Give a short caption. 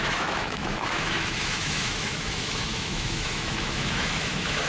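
Paper towel rustling and rubbing as foam is wiped off a fresh tattoo and the towel is pressed over it.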